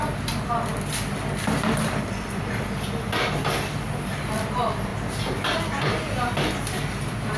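Broom and dustpan knocking and scraping on a ceramic tile floor during sweeping: about six sharp knocks, the loudest a little over three seconds in, over a steady low hum.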